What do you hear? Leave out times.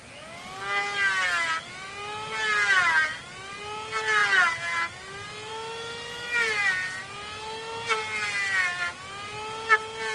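Handheld electric power tool working wood, its motor whine sagging in pitch and recovering again and again as it takes load.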